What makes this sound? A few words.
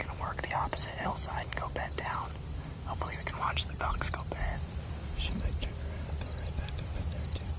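whisper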